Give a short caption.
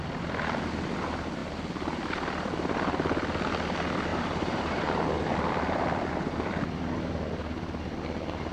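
Black Hawk-type military helicopter, engines and rotors running loud and close with a steady high whine.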